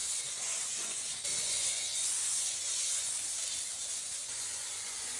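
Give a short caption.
Several brief quieter handling and rubbing noises, cut short one after another.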